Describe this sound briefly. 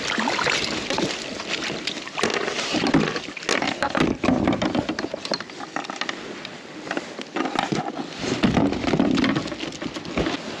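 Water splashing and sloshing as a hooked trout is netted beside a kayak, with repeated sharp knocks and clatters of the landing net and rod against the boat.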